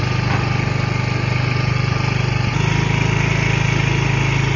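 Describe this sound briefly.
Motorcycle engine running steadily at low speed while riding, heard from the pillion seat.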